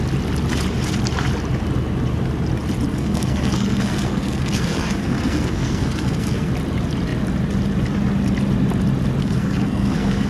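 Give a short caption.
Car ferry's diesel engines running under way with a steady low drone, mixed with wind on the microphone and water noise.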